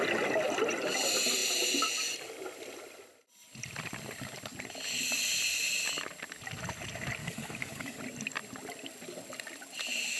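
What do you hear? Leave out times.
Scuba diver breathing through a regulator underwater.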